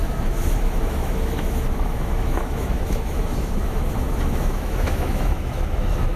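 Cabin noise of a Jeep Grand Cherokee driving along a dirt and gravel wash: a steady low rumble of tyres and engine, with a few faint clicks.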